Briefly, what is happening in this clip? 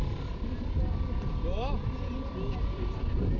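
Wind buffeting a helmet-mounted action camera's microphone as a low, rough rumble.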